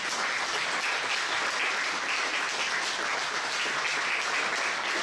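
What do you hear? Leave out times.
Large audience applauding, a dense, steady clapping that holds at an even level throughout.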